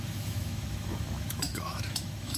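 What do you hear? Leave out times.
Steady low hum inside a train carriage.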